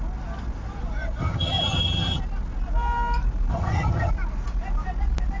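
Outdoor street noise at a riot-police clash: a heavy low rumble throughout with scattered voices, two short horn-like toots about one and a half and three seconds in, and a single sharp crack near the end before the sound cuts off suddenly.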